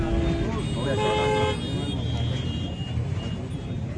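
Vehicle horns honking in short blasts, two plainly and a fainter third, over the talk of a crowd.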